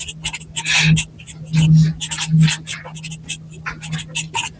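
Sharpie marker writing on paper: a quick run of short, separate strokes as letters are written, a few of them louder than the rest.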